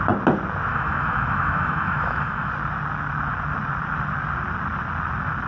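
Three quick clicks as a tinted glass sample is set into the slot of a handheld solar spectrum transmission meter, then a steady background hum.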